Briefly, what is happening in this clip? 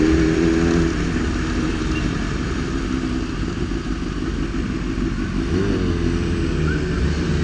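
Sport motorcycle engine running under way, heard from on board: its pitch rises and falls several times as the rider accelerates and eases off in traffic, over steady road noise.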